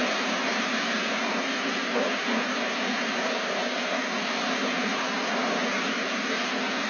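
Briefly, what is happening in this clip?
Fast-flowing floodwater in a swollen river rushing past: a steady, even noise that holds unchanged throughout.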